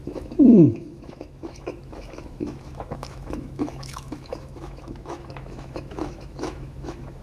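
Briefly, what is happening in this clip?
Close-up biting and chewing of crispy battered fried chicken topped with sambal matah, the crust crunching again and again.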